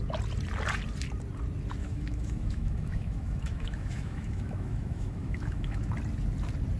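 Splashing and sloshing in a shallow muddy puddle as hands grab the fish and boots wade through the water, a scatter of short splashes, busiest about half a second in, over a steady low rumble.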